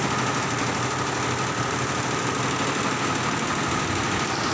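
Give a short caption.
Alliance multi-head embroidery machine running, its many heads stitching together in a steady mechanical clatter with a constant high tone over it.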